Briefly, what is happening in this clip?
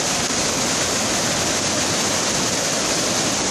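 Fast, swollen muddy river in spate rushing over its shallow, rocky bed.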